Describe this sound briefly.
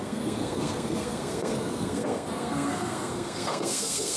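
LHB passenger coaches rolling slowly through a rail yard, wheels clicking over rail joints and points with some flange squeal.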